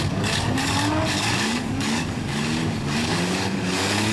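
Several demolition-derby vans' engines revving hard as they accelerate, their pitch climbing again and again, with more than one engine running at once over a steady roar.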